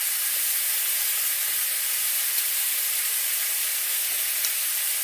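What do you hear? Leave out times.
Ground beef and tomato sauce sizzling steadily in a skillet on the stove, with a few light clicks over the top.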